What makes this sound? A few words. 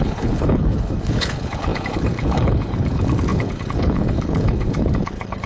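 moped engine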